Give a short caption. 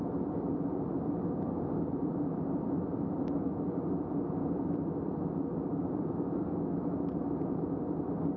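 Cabin noise inside an Airbus A320neo in flight, heard from a window seat over the wing: the steady rumble of airflow and its Pratt & Whitney PW1127G geared turbofan engines, with a low hum and no change in level.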